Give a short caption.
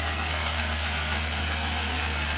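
Heavy diesel engine of earthmoving machinery running steadily.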